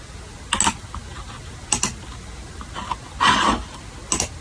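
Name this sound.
laptop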